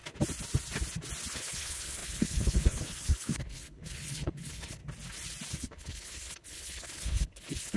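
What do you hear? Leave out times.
Rag wiping wood stain onto the bare wood of a coffee table: soft, irregular rubbing strokes with light handling knocks, broken by many brief gaps.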